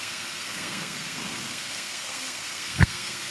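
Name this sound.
microphone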